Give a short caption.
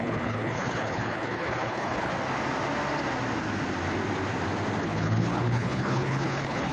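Close street traffic: bus and jeepney engines running, with the engine pitch rising and falling several times as vehicles pull off and pass.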